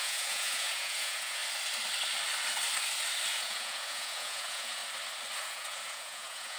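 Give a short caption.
Sliced beef sizzling in hot oil in a wok as it is stir-fried.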